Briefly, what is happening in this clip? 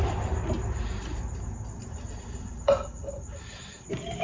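A ceramic cup and kitchenware being handled.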